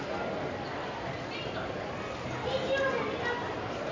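Chatter of many overlapping voices, adults and young children, with no clear words; one voice rises a little louder about three seconds in.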